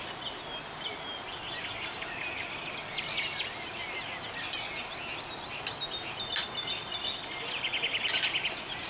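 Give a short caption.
Metal fork and spoon clinking and scraping on a plate while eating, in sharp irregular clicks, with birds chirping in the background.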